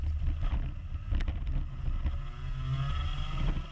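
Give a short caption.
Rotax Junior Max 125cc two-stroke kart engine heard onboard, off the throttle with the revs low through a corner.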